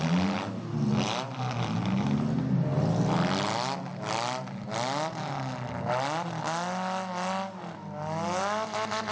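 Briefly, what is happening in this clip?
Several demolition derby cars' engines revving up and down by turns as the cars manoeuvre and ram one another. Occasional sharp bangs from the collisions can be heard among the engines.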